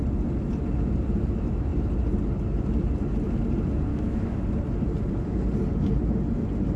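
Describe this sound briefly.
Steady low rumble of a car's tyres and engine heard from inside the cabin while driving at road speed.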